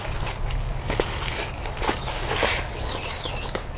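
Soft scrapes, rustles and small clicks of granular fertilizer being scooped and poured onto potting soil in a container. A bird's warbling whistle is heard in the background a little past the middle.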